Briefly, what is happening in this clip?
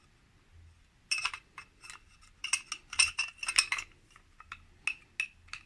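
Metal slide of a Retay G17 blank pistol being worked back onto its polymer frame by hand.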